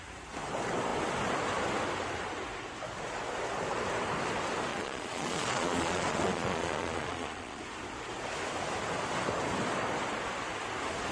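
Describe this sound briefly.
Small waves breaking and washing up on a sandy shore.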